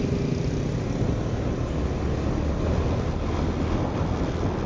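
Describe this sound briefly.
Road vehicle noise with wind buffeting the microphone, as from riding along a busy street.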